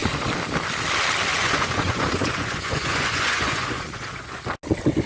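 Strong wind gusting against the microphone in an uneven low rumble, over the hiss of small waves lapping on a stony shore. The sound drops out for an instant near the end.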